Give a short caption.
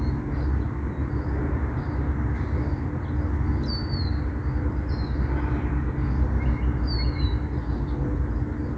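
Birds calling.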